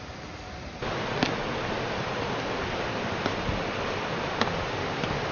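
Steady rushing water in a gorge, which steps up suddenly to a louder rush about half a second in, with a few sharp ticks over it.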